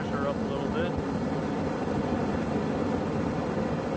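Homemade gas forge burner firing in open air at about 2 psi, with a steady rushing noise of flame and gas; the burner is not yet tuned.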